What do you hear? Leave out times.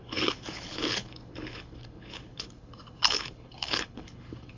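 Close-miked crunching of green tortilla chips.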